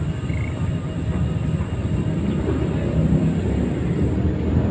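Low rumble of a motor vehicle running nearby, growing louder toward the end. A thin, steady high whine stops about four seconds in.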